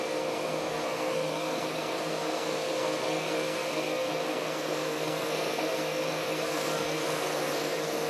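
Kubota DC-93G crawler combine harvester running steadily while harvesting rice: a loud, even engine and machinery drone with a constant hum.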